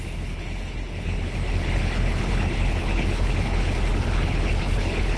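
Semi-truck's diesel engine running as the tractor-trailer backs slowly, a steady low rumble that grows louder about two seconds in.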